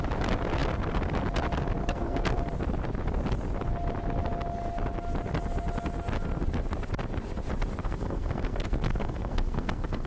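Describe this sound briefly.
Express train running at speed, heard from inside a passenger coach: a steady loud rumble and wind rush, with scattered clicks of the wheels passing over rail joints. A faint high tone comes in briefly a few times.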